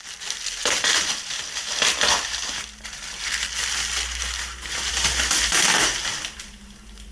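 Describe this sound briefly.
Plastic bubble wrap crinkling and rustling as hands pull it off a parcel, in irregular bursts with a few sharper crackles.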